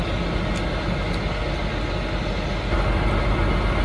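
Steady low rumble of a semi-truck heard from inside its cab, growing a little louder about three seconds in.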